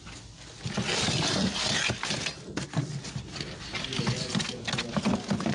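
Rummaging through boxes and parts on a shelf: irregular rustling, clattering and knocking that starts about a second in.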